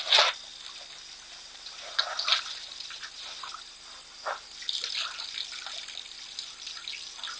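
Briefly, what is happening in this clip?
Water splashing and dripping in short, irregular spurts as elephants drink at a waterhole, over a faint steady high hum.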